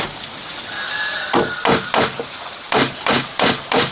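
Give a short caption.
Hammer driving nails into wooden planks. A few scattered blows.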